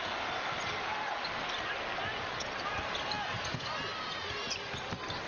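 Basketball being dribbled on a hardwood court over the steady din of an arena crowd, with short sneaker squeaks from about halfway through.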